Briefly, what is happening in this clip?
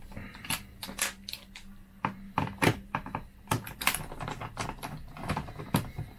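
Irregular light clicks and taps from handling the parts of a car instrument cluster, with a faint low hum underneath.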